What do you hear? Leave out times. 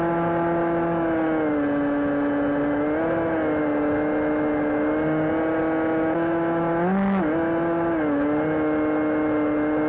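Electric motor and propeller of an AtomRC Dolphin flying wing in flight, heard from its onboard camera as a steady whine.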